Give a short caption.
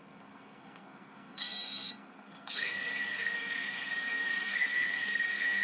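Furibee H801 mini quadcopter taking off on auto-start.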